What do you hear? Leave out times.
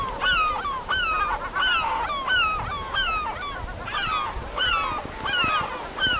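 A large flock of sea ducks calling on the open sea.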